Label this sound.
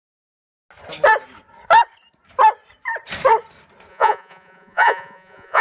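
dog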